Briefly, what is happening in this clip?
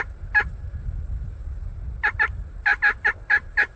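Turkey yelping: a few separate yelps.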